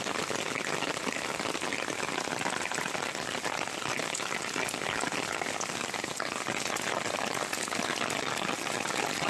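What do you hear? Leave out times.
Heavy rain falling on wet concrete paving: a steady, dense patter of countless drops hitting the surface.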